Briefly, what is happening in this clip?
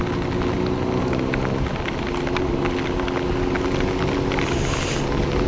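Motorcycle engine running at a steady cruise in the rain.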